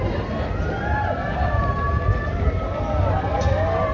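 A crowd of marathon runners passing on a road, with footfalls, overlapping voices and some drawn-out calls.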